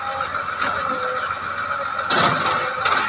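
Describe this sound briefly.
Diesel engines of a JCB 3DX backhoe loader and an Eicher 333 tractor running steadily as the loader pushes the tractor's water tanker out of mud.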